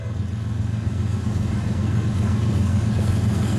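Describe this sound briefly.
Locomotive air horn sounding a chord of several tones.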